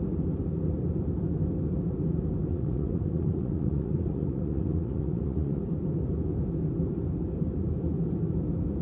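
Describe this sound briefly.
Steady low roar in the passenger cabin of an Airbus A321-231 in flight: engine and airflow noise from its IAE V2500 turbofans, unchanging throughout.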